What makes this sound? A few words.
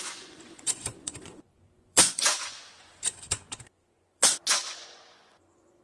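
air rifle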